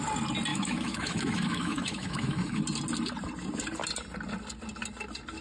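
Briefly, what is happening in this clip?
Soaking water and soaked pinto beans poured from a steel pot into a metal colander in a sink.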